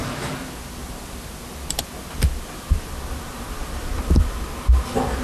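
Washing machine running, with scattered low thumps and a few light clicks over a low steady hum.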